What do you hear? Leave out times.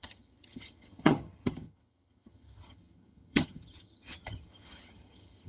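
A string of sharp wooden knocks as split firewood pieces are handled and dropped onto a chopping block and concrete.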